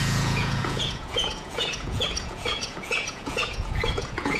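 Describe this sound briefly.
An engine runs steadily with a hiss over it.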